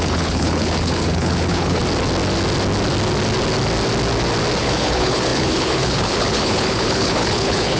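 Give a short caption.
Classic racing sidecar outfit's engine running hard at racing speed, heard from on board with heavy wind noise over the microphone.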